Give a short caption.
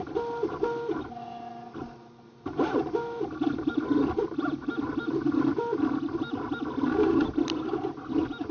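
Flashforge Creator (AX1058) 3D printer printing: its stepper motors buzz and whine in a fast back-and-forth rhythm.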